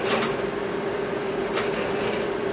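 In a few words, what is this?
embroidery machine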